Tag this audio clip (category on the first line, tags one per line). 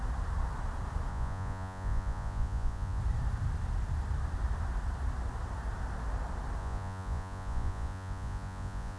Soundscapes > Nature
field-recording
alice-holt-forest
natural-soundscape
soundscape
raspberry-pi
phenological-recording
meadow
nature